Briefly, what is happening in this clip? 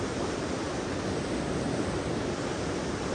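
Fast mountain stream rushing over boulders in white-water rapids, a steady, unbroken rush of water.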